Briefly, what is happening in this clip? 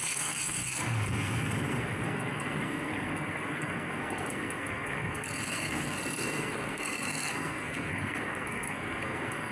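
Wood lathe running while a hand-held turning chisel cuts into a spinning wooden cylinder: several bursts of scraping cutting noise over the steady hum of the lathe.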